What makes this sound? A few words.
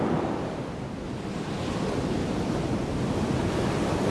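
ocean waves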